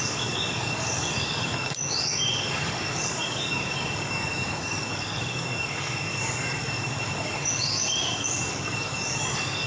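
Forest ambience: a steady high-pitched whine with short high chirps coming and going, and one sharp click about one and a half seconds in.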